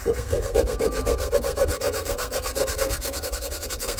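600-grit emery cloth rubbed by hand over a chrome side-mirror housing in quick, even strokes, sanding down the edge of the peeling chrome.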